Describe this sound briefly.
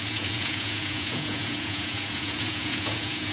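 Raw minced-meat hamburger patties sizzling in hot oil in a black frying pan. The sizzle starts as the first patty goes in and continues steadily as more are laid in beside it, with a few light clicks.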